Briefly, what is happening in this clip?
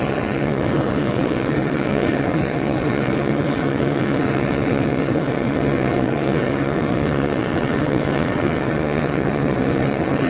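Robinson R44 helicopter running on the ground with its main rotor turning, a steady unchanging piston-engine and rotor drone.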